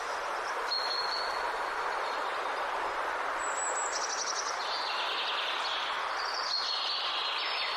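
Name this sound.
songbird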